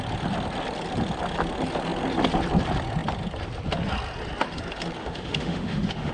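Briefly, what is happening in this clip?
Mountain bike rolling over slickrock: a steady low tyre rumble with frequent clicks and rattles from the bike.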